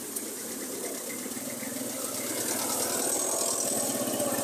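Motorcycle engine running close by at low speed, getting louder as it comes alongside near the end, amid the engines of slow street traffic.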